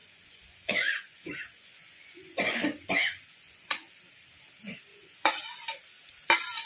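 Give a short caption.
Steel ladle scraping and knocking in an aluminium pot of frying onions.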